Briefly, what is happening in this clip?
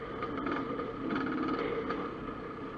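Dirt bike engine running while riding over a rocky trail.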